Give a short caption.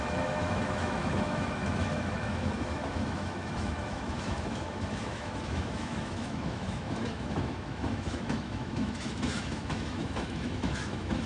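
Passenger train hauled by an E402B electric locomotive rolling steadily past along the platform, its coaches rumbling over the track.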